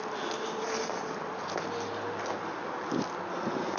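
Footsteps of a person walking over grass and sandy soil, with a few soft scuffs and clicks and a faint steady hum behind them.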